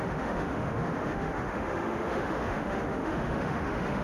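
Wind buffeting the microphone: a steady, loud rushing noise with no breaks.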